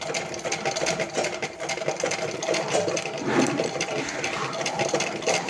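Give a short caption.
Domestic sewing machine doing free-motion embroidery, its needle stitching fast and faint as it fills a flower petal with resham silk thread.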